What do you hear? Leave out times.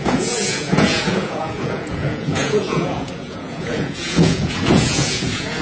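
Boxing sparring: gloves landing in irregular flurries of sharp hits, with short hissing bursts between them and voices in the gym.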